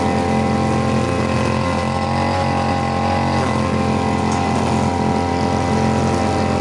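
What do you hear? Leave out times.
Backpack brush cutter's small petrol engine running steadily at cutting speed while its blade mows grass, the pitch rising and dipping slightly as it works.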